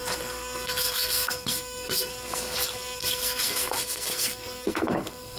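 Brass wire brush lightly scrubbing rust off a cast-iron dumbbell, in two short spells of quick strokes about half a second in and near three and a half seconds in, with a few light knocks as the dumbbell is handled. A steady electrical hum runs underneath.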